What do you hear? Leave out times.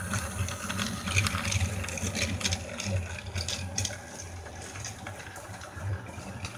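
Battery-powered Plarail toy train running on plastic track, its small motor whirring steadily as the wagons rattle along.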